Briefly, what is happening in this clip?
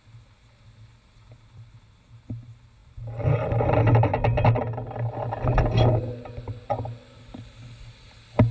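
Traffic passing a stopped bicycle on a wet road.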